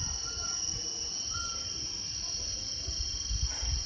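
A chorus of night insects keeps up a steady, high-pitched shrill drone. Low rumbles on the microphone swell briefly near the end.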